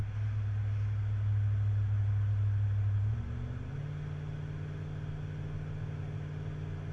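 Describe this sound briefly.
Tow vehicle's engine running steadily while pulling a boat on a trailer.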